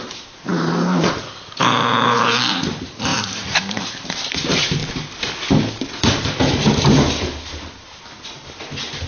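Beagle puppy growling in bursts while tugging at a toy soccer ball, loudest about two seconds in, followed by a few sharp knocks and scuffles around the middle.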